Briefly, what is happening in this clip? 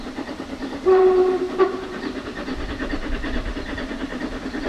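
Narrow-gauge steam locomotive 99 4011 working its train, with steady exhaust beats from its chimney.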